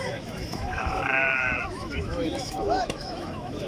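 A quavering animal call about a second in, lasting just under a second, over men talking nearby.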